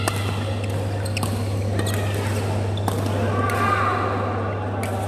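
Badminton rackets hitting a shuttlecock in a rally: a sharp smash just after the start, then several lighter hits, with shoes squeaking on the court floor around four seconds in. A steady low hum runs underneath.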